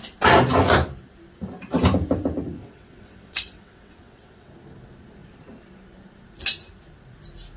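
Handling noises of a metal bonsai tool working among a white spruce's branches: rustling scrapes in the first three seconds, the loudest at the start, then two short sharp clicks, a little past halfway and near the end.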